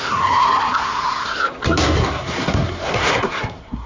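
Car tyres screeching in a skid, cut off about two seconds in by a sudden loud noise that dies away over a second and a half; a siren starts to rise near the end.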